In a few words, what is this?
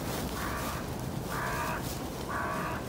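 crow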